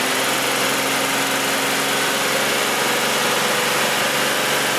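2003 Chevy Impala's 3.4-litre V6 held at a steady raised speed of about 2,000 to 3,000 rpm in park. Its exhaust is restricted by a plugged catalytic converter, building about 4 psi of backpressure.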